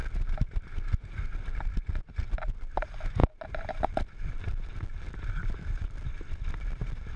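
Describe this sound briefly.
Canyon Torque FRX downhill mountain bike ridden fast over a dirt trail: a steady low rumble of tyres and rushing air, broken by frequent knocks and rattles as the bike hits bumps and roots.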